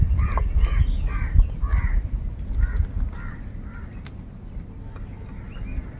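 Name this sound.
crow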